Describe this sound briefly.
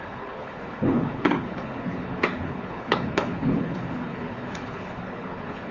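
A few light clicks and knocks of small objects being handled and set down on a tabletop.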